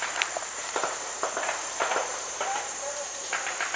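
Irregular footsteps: short scuffs and knocks, unevenly spaced, with a faint distant voice about three seconds in.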